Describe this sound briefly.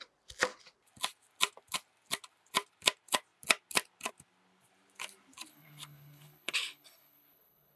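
Chef's knife chopping on a plastic cutting board.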